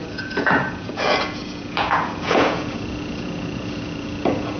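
Wooden boards being picked up and set down on a metal saw table: several light knocks and scrapes, a few seconds apart.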